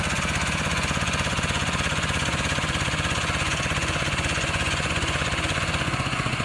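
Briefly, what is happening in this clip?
Kubota walking tractor's single-cylinder diesel engine running hard under load as its wheels spin in soft soil.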